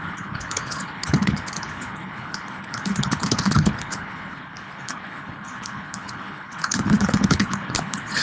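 Computer keyboard typing in short bursts of key clicks with pauses between them: a brief run about 1.5 s in, another about 3.5 s in, and a longer run near the end.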